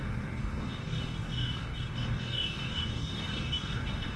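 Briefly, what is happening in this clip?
Honda Gold Wing 1800's flat-six engine running low and steady as the bike rolls at walking pace, heard from the rider's helmet with some wind noise.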